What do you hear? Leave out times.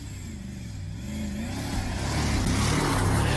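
A full-size SUV's engine revving hard, its pitch rising and falling, with a rushing noise that grows louder as the vehicle speeds past over dirt.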